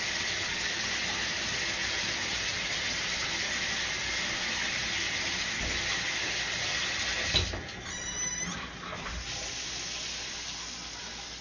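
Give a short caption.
Water running steadily into a bathtub for the puppies' rinse.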